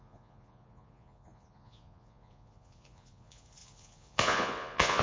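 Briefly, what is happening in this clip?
Shotguns firing on a driven pheasant shoot.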